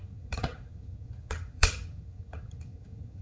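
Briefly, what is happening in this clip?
Wood fire crackling in a home fireplace: irregular sharp pops and snaps over a steady low rumble.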